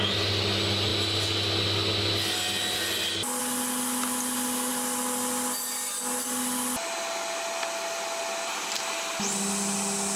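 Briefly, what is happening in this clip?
Table saw running steadily while a wooden broom handle is crosscut on a sled; the hum changes tone abruptly a few times.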